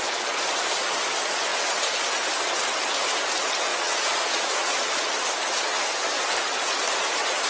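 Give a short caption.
Steady rain falling, an even hiss of many fine drops with no let-up and little low rumble.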